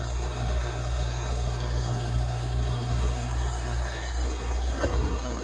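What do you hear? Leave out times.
Steady electrical hum from off-grid power equipment, with a stack of thin, steady high-pitched whine tones above it and a few faint clicks.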